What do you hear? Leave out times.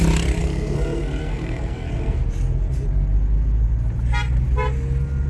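Steady low engine and road rumble heard inside a moving car's cabin.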